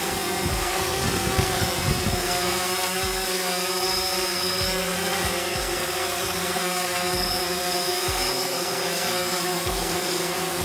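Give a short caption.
DJI Phantom 3 4K quadcopter hovering close by, its four propellers giving a steady buzzing hum with a thin high whine over it. Occasional low thumps come and go underneath.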